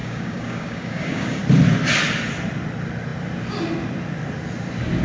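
Giant panda mother and cub play-wrestling in a den corner, with two dull thuds of their bodies bumping the enclosure, about one and a half seconds in and again near the end, each followed by brief scuffling. A steady low hum runs underneath.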